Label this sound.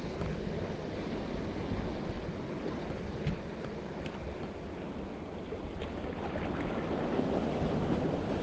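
wind and waves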